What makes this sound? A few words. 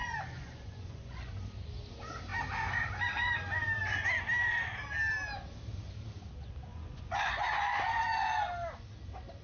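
rooster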